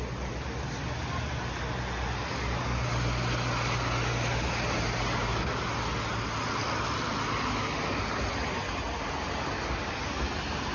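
Traffic noise with a low engine hum that swells about two and a half to four and a half seconds in, then eases off; a single sharp tick about five and a half seconds in.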